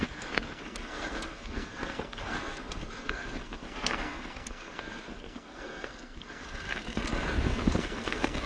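Norco Sight full-suspension mountain bike ridden over rocky dirt singletrack: tyres rolling on dirt and rock, with many rattles and knocks from the chain and frame over bumps. The rumble grows louder over the last couple of seconds.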